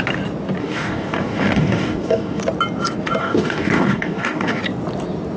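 Small clicks, taps and rustles of plastic parts and servo wires being handled on a hexacopter frame, with a brief squeak a little past halfway.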